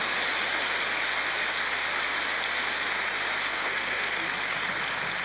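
A large arena audience applauding steadily, the dense, even clatter of many hands clapping at once.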